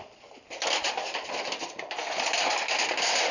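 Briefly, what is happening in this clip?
Thin rolled titanium stove-pipe sheet being unrolled over pine needles, the springy metal rattling and scraping in uneven bursts.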